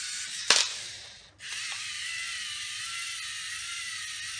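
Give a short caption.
LEGO Mindstorms NXT servo motors and gear train whining steadily as the robot drives forward.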